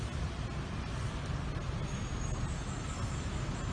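Steady low rumble of city road traffic mixed with wind buffeting the microphone.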